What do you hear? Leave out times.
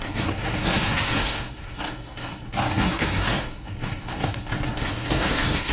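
Bernese Mountain Dog ripping and chewing a brown paper bag: irregular bursts of paper crinkling and tearing, over and over, with short pauses between.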